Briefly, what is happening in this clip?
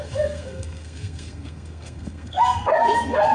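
Miniature pinscher barking in two quick runs of short, high yaps.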